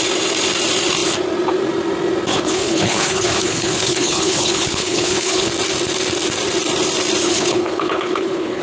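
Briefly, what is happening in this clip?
Stick (arc) welding on thick steel plate.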